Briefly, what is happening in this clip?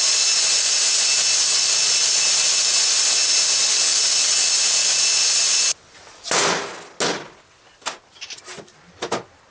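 Sandpaper rubbing and scraping over the steel head of a hammer held in a bench vise.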